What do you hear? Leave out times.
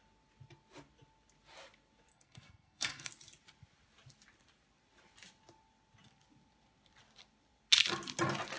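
Baking parchment crinkling and tearing as it is peeled by hand off a sponge roll that is being rolled up, the paper sticking to the cake.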